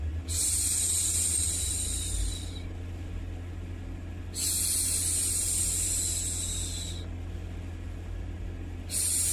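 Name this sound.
shushing voice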